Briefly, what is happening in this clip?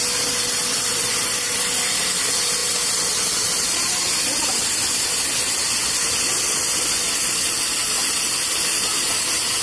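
Large sawmill band saw running and ripping lengthwise through a slab of koroi wood, a steady, even noise with a faint constant tone underneath.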